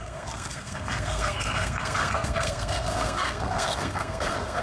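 American Bully dog breathing noisily in short, irregular grunts and snuffles that sound like a pig.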